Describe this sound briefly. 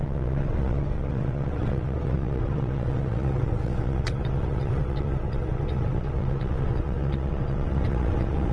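Semi-truck diesel engine and cab noise heard from inside the cab while rolling slowly: a steady low drone.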